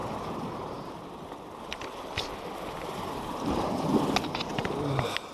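Sea surf washing against breakwater rocks: a steady rush that swells about four seconds in, with a few sharp clicks and knocks over it.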